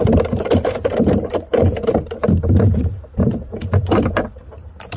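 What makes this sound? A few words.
kayak gear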